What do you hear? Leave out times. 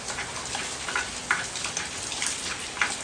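Scattered light metallic clicks and scrapes of a tube spark-plug wrench turning and a spark plug being unscrewed from the cylinder head of a Veterok 8 outboard motor, with gloved hands handling the parts.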